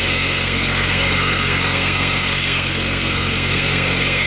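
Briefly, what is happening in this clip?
Corded angle grinder with a cutting disc running steadily as it cuts through a rusted iron wall bracket, a continuous high-pitched grinding without a break.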